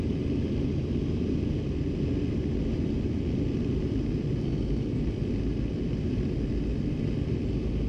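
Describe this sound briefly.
Single-engine floatplane's engine and propeller droning steadily, heard from inside the cabin.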